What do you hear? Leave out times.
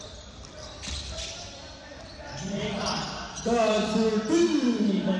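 Live basketball play on a hardwood gym floor: the ball bouncing, with short knocks throughout and players shouting and calling out, all echoing in a large hall.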